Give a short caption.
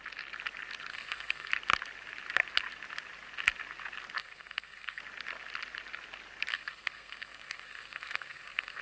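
Lesser grain borers (Rhyzopertha dominica) feeding inside barley grains, picked up by a high-sensitivity sensor: a dense, irregular crackle of fine sharp ticks, with a few louder ones, like the patter of rain on a tarmac road.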